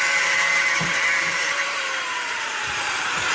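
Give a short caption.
Electric angle grinder running steadily, its thin cutting disc cutting into a flat metal plate.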